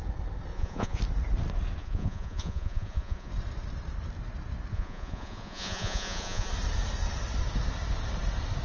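A small pile of loose copper-oxide blue star composition catching and burning on the ground: a steady hissing rush starts suddenly about six seconds in and keeps going. Before it, a few short clicks sound over a steady low rumble.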